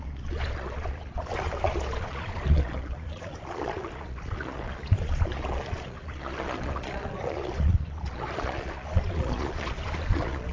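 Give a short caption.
Floodwater sloshing and splashing around the legs of someone wading through it, in uneven swishes over a steady low rumble.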